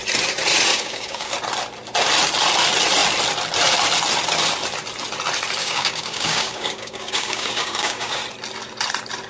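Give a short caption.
Baking paper crinkling and rustling in quick irregular crackles as hands press it into a round cake tin.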